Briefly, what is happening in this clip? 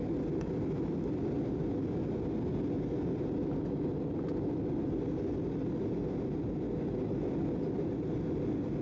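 Steady cabin noise inside an Airbus A320neo on its approach: an even, low roar of the engines and rushing air, heard from a window seat over the wing.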